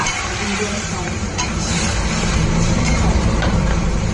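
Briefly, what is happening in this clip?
Metal spatula stirring and scraping a watery eggplant-and-potato mash in a stainless steel kadhai, over a steady sizzle of the frying mixture.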